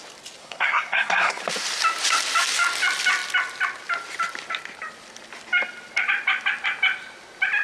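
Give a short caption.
Wild turkey gobblers gobbling.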